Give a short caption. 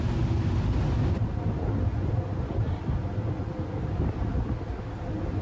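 Passenger ferry under way: a steady engine drone with wind and rushing water across the open deck.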